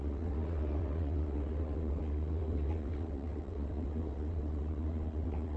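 Steady low background rumble, with a few faint, brief higher sounds.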